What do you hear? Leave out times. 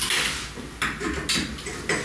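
Pliers working a metal shower-hose nut onto a chrome shower diverter: irregular metal clicks, clanks and scrapes.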